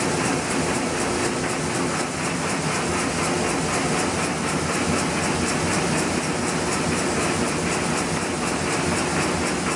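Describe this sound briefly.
Komori Lithrone sheet-fed offset printing press running: a loud, steady mechanical clatter with a fast, even rhythm.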